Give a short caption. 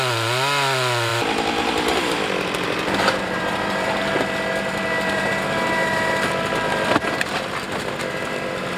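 Gas Stihl chainsaw cutting into a large oak trunk, its engine pitch rising and falling as the chain loads up in the wood and frees again. The sound changes abruptly several times.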